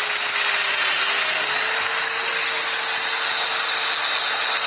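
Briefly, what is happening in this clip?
Domino-style floating-tenon joiner (mortising machine) running steadily while cutting mortises into a 45° mitred plywood edge.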